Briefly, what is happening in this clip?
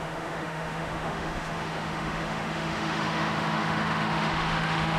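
Distant jet engine noise from airliners taxiing at the airport.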